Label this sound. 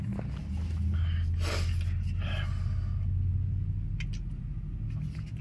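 car engine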